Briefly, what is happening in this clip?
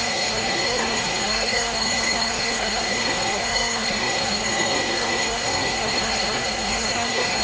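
Steady hiss and hum with a few faint constant whining tones.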